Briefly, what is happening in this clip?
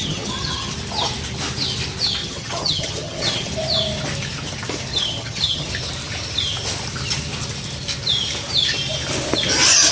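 Domestic pigs grunting and moving about in bamboo pens.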